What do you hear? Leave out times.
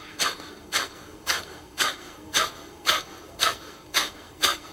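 Kapalbhati pranayama breathing.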